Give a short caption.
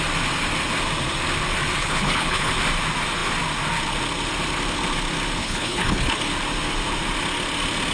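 Go-kart engine running at racing speed, recorded from a camera mounted on the kart, with wind and road noise and the engine note rising and falling with the throttle.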